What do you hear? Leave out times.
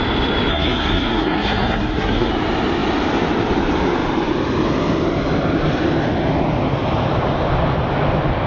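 A jet airliner passing close on its landing approach.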